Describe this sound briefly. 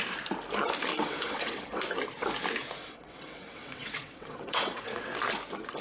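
Wooden spoon stirring a thick stew of potatoes, mushrooms and duck paupiettes in a Cookeo multicooker's inner pot.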